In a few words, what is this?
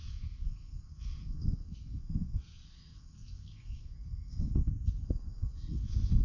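birds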